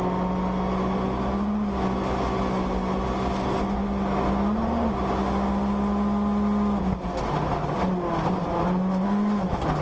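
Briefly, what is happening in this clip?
Ford Fiesta rally car's engine heard from inside the car, held at high revs at full speed.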